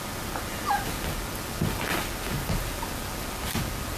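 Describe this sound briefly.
Two small dogs playing, one a Russian Toy Terrier puppy: a couple of short high squeaks and soft thumps of paws on a rug.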